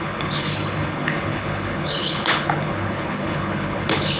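Small plastic capsule balls being handled and pried open: short plastic rustles with two sharp clicks, about two and a half and four seconds in.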